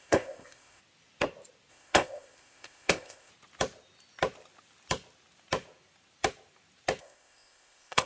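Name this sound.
wood chopping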